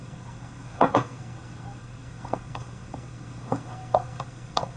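Small metal clicks and taps of a screwdriver and adapter screws being worked into a lens mount, with a sharp double knock about a second in and lighter scattered clicks after.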